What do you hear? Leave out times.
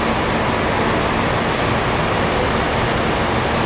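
Steady hum and hiss inside a passenger train carriage standing at a platform with its doors open: the train's idling engine and ventilation.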